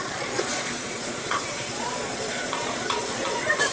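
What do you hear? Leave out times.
Cotton candy machine running with a steady hiss.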